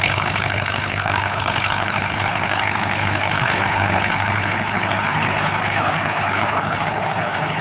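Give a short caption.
Ford 6640 tractor's diesel engine working under load with its loud exhaust while pushing soil with a front blade.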